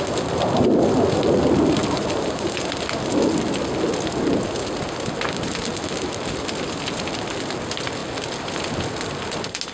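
Flames burning through palm fronds and pine foliage: a steady rushing with frequent sharp crackles and pops. The rushing swells twice in the first half and slowly eases toward the end.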